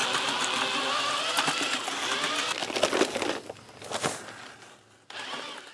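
Cordless drill spinning a paddle mixer through thinset mortar in a plastic bucket, a steady motor whine with wavering pitch. It stops about three and a half seconds in, followed by a few knocks and a short burst of noise near the end.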